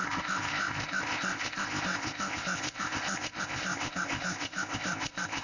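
Antique Cushman Cub single-cylinder four-stroke stationary engine running on 91% rubbing alcohol, with a steady, even exhaust beat, as the carburetor needle valve is being set for the mixture.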